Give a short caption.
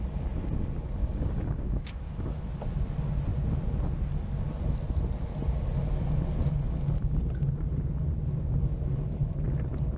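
Wind rushing over the microphone of a camera on a road bike moving at race speed: a steady, loud low rumble.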